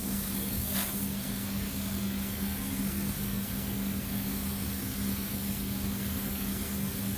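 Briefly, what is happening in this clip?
Gravity-feed air spray gun hissing as compressed air and paint blow through it.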